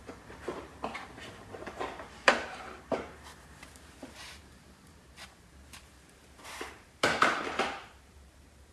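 Scattered faint knocks and clicks, as of things being handled on a wooden surface, with a sharper knock about two and a half seconds in and a short clatter about seven seconds in.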